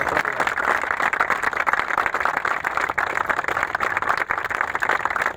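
A large group of people clapping together in applause, a dense, steady patter of many hand claps that starts suddenly and eases off near the end.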